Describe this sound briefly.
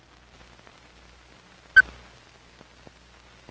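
Old film print's soundtrack running over the countdown leader.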